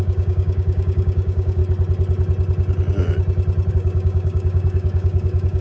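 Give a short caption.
A vehicle's engine running steadily, with an even, rapid low pulse and no change in speed.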